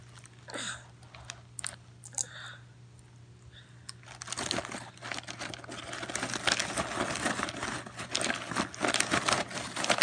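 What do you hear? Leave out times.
A paper popcorn bag crinkling and rustling as small hands rummage in it, with crunchy chewing of popcorn.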